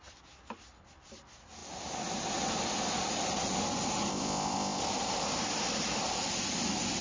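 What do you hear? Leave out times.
A brush scrubbing foam over a lawn mower's engine in quick, repeated strokes.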